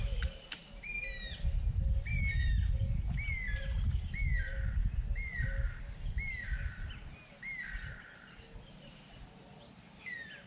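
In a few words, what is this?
bird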